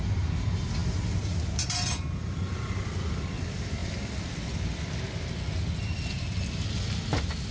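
A steady low engine rumble, with a short hiss about one and a half seconds in and a couple of light clicks near the end.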